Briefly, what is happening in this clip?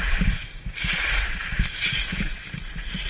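Skis swishing and scraping through snow on linked turns.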